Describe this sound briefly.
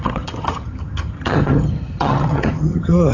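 Plastic engine cover of a Honda mower engine being unclipped and lifted off by hand: irregular sharp clicks, knocks and rattles of plastic and small parts.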